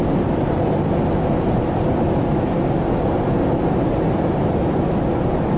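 Steady, even rumble on the open deck of a large car ferry pulling away from its berth: the ship's engines and churning propeller wash, mixed with wind.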